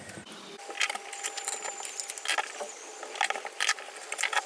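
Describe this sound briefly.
Double-sided tape being pulled off its roll and pressed onto a board by gloved hands: faint, scattered clicks and crackles.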